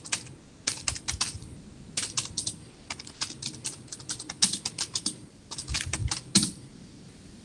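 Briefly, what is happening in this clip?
Typing on a computer keyboard: irregular runs of quick keystrokes with short pauses between them.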